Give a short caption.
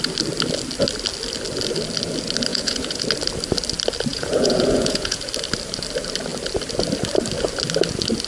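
Underwater ambience: muffled water gurgling and sloshing.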